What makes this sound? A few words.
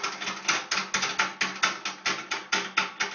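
toilet seat fixing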